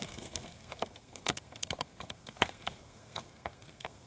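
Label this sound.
rustling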